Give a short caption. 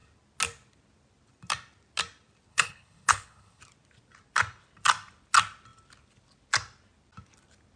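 Hands squeezing and pressing slime, giving a dense stream of wet clicks and pops.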